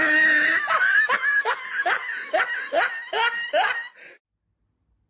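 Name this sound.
laughter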